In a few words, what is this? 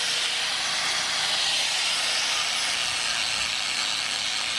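saw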